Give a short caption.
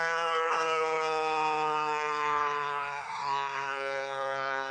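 Engine of a radio-controlled model airplane in flight. Its whine rises and falls in pitch as the plane circles.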